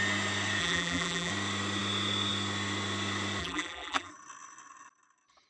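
The electric motor of an AL-KO Easy Crush MH 2800 garden shredder runs with a steady hum and whir. About three and a half seconds in it is switched off with a click and winds down.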